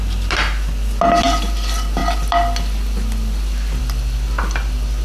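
Whole spices sizzling in hot mustard oil in a nonstick frying pan, stirred with a spatula. A few sharp metallic taps ring briefly on the pan.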